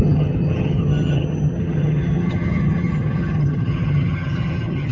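Vienna tram running along its rails, heard from inside the car: a steady low rumble that dies down near the end as the tram slows.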